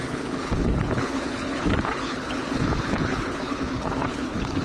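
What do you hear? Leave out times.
Steady riding noise from a camera on a moving bicycle.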